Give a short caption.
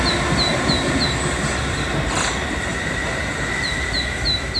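Electric multiple unit running away down the line.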